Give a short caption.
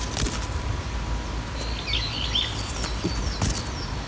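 Outdoor garden ambience.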